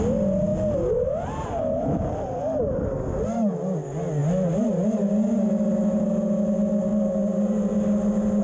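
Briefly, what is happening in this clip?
Dingo 6 FPV quadcopter's motors and propellers whining.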